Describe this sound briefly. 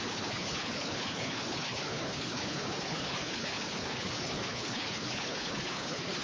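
Steady, even static hiss with nothing else standing out.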